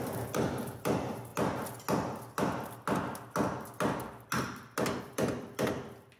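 Hammer blows on the rusty steel frame rail of a 1980 Toyota pickup, about thirteen even strikes at roughly two a second, each ringing briefly. The frame is being beaten to test it for rust rot, knocking loose rust.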